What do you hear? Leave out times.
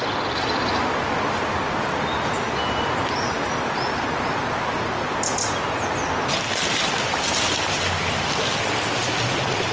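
Woodland ambience: a steady rush of flowing stream water.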